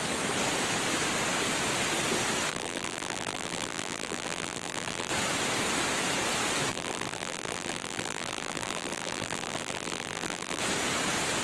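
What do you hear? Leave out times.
Waterfall with thin curtains of water falling over a rock ledge onto rocks and a pool: a steady, unchanging rush of falling water.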